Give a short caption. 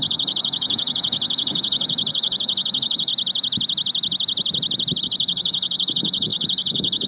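OnGuard disc-lock alarm sounding on a motorcycle brake disc: two short warning beeps.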